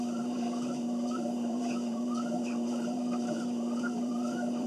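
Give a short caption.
Motorized treadmill running with a steady hum while a person walks on the belt.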